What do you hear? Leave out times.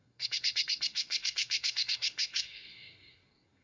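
Caged olive-winged bulbul (kapas tembak) singing loudly and clearly.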